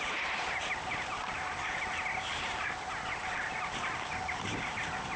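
Rapid run of short, high chirping calls, several a second, over a faint steady hum.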